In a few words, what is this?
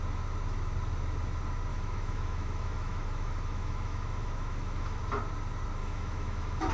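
cookware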